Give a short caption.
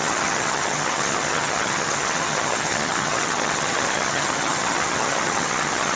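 A steady, even hiss of outdoor night-time ambience.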